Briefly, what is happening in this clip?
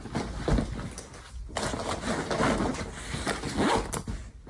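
A backpack being handled and zipped: fabric rustling and zipper runs.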